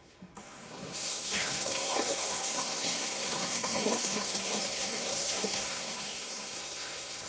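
Water running from a Moen two-handle kitchen faucet into a stainless steel sink. After a few light clicks the flow comes on about half a second in and runs steadily.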